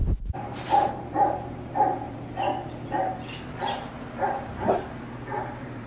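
A dog giving a run of short barks, about two a second, starting about a second in. A brief rustle of the phone being handled comes just before.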